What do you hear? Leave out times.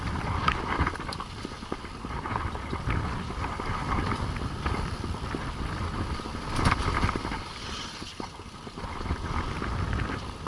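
Mountain bikes riding fast down a dirt trail: tyres rolling on dirt and the bikes rattling and knocking over bumps.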